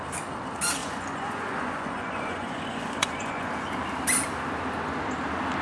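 A mouse squeaking in short high-pitched bursts, three times, in distress as a cat catches it, with one sharp click a little after the middle. The sound cuts off just before the end.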